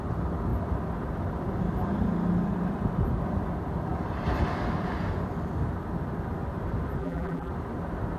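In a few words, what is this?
straight razor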